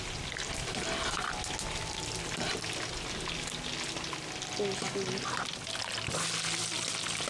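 A metal spoon stirring a thick mixture in an aluminium cooking pot, with scattered clinks and taps against the pot. About five and a half seconds in, a louder steady hiss of cooking rises and the taps continue.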